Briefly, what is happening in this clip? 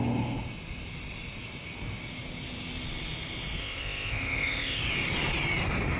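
MEGA electric van driving by.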